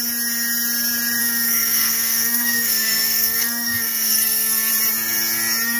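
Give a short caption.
12 V 775 DC motor spinning an abrasive grinding disc. It runs with a steady whine whose pitch sags whenever steel is pressed against the wheel. Two loud spells of grinding hiss come as the steel bites into the disc.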